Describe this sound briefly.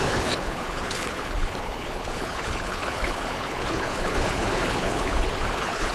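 Small waves washing and lapping against a rocky shoreline.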